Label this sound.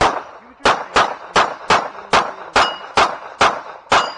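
pistol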